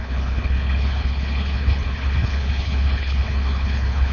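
Diesel engine of a loaded FAW 380 HP 6x4 tipper truck running steadily as it approaches along the road: a steady low rumble.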